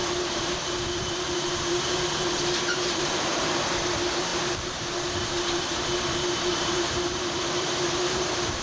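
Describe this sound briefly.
Steady rush of wind and sea with gusty rumble at the bottom, and a constant hum from the ship's machinery running underneath.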